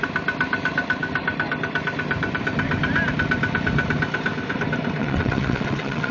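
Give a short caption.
Two-wheel walking tractor's single-cylinder diesel engine running steadily under load with a fast, even pulsing beat as it pulls a loaded trailer through mud and water.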